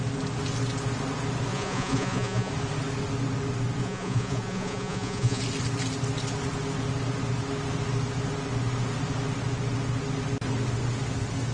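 Ship's engine droning steadily, heard on board, with a wash of water noise over it.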